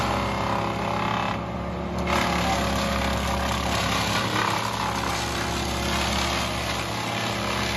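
Trailer-mounted wood chipper running steadily at working speed while cut tree branches are fed into its chute and chipped.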